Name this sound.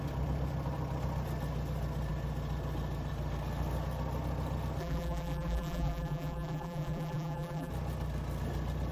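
tractor engine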